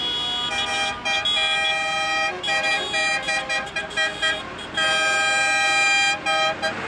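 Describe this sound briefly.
Vehicle horns sounding, several at once, in long blasts broken by runs of quick toots.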